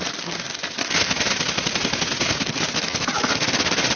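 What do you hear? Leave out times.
Paper bag of KFC shaker fries (kentang goncang) being shaken hard to coat the fries in seasoning powder.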